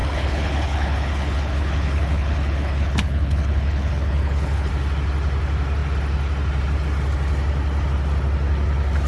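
Diesel semi-truck engine idling, a steady low rumble, with a single click about two and a half seconds in.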